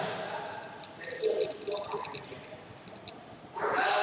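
Low background with a faint, muffled voice about one and a half to two and a half seconds in, and a few light clicks.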